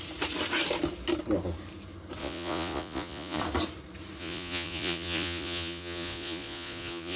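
Handling noise from unboxing a mini vacuum cleaner: a box and its packing rustling, with irregular clicks and knocks as the packaging is opened and the unit taken out.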